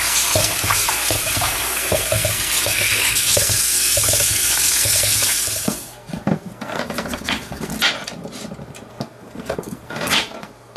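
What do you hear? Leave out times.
Kitchen tap running hard into a stainless steel sink while raw chicken is washed in a glass bowl.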